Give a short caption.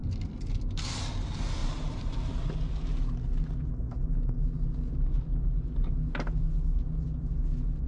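Steady low drone of a ferry's engines and machinery heard inside a passenger berth.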